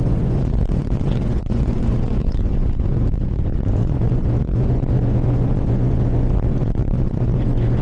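Dodge Coronet Super Bee's V8 engine running at a steady pitch while the car is driven, heard from inside the cabin.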